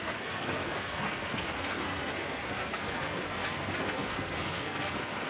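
Heavy hail falling in strong wind: a loud, steady, dense clatter of hailstones striking the ground and bushes.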